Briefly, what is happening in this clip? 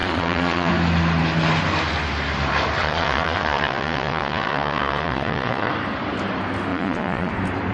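Firefighting water-bomber planes flying overhead, their engines and propellers making a loud, steady drone.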